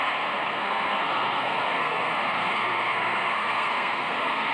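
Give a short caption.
Steady, loud rushing noise of a city street on a phone's microphone, with no single event standing out.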